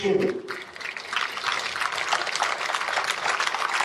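A crowd clapping steadily from about a second in, after a man's brief words at a microphone.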